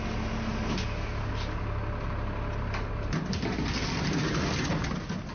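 Heavy machinery engine running steadily with a low rumble, with a flurry of sharp clanks and knocks about halfway through.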